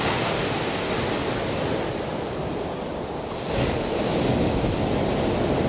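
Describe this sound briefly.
Ocean surf breaking and washing up a sandy beach: a steady roar of waves.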